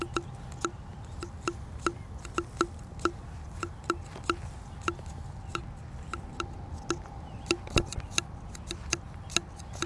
Washington Park, South Doctor Martin Luther King Junior Drive, Chicago, IL, USA - Summer Walk 1
Recorded with Zoom H2. Recording of my interactive soundwalk.